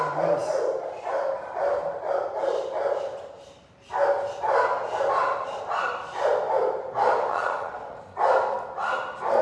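A large three-month-old puppy barking in repeated short bursts while tugging on a toy, with a brief pause about three and a half seconds in.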